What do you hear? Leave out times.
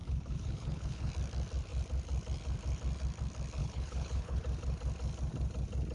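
Fishing boat's engine running steadily under way, with a fast, even low throb.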